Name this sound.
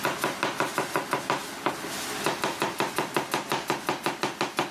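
knife chopping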